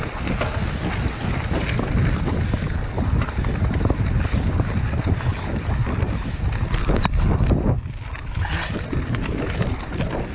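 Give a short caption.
Mountain bike rolling fast over a gravel forest track: wind buffeting the microphone, with a steady rumble of tyres and frame and frequent rattles and knocks from bumps.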